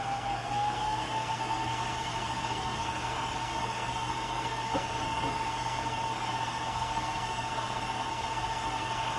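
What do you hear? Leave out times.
Twin cooling fans of an MSI GTX 670 Power Edition graphics card (Twin Frozr cooler) whirring with a steady whine as their speed is set in steps.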